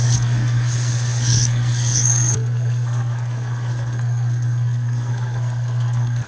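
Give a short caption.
Metal lathe running with a steady low motor hum while turning a small metal part.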